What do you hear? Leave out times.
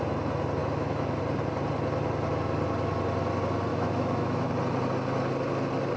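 Kawasaki Z motorcycle engine running steadily as the bike is ridden, with its note climbing slowly, over a steady rush of wind and road noise.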